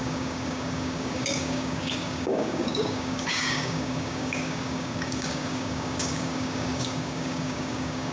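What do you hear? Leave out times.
A few clinks and light knocks of tableware handled at a table.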